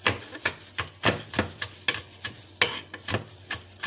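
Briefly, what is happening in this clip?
Kitchen knife chopping garlic on a wooden cutting board.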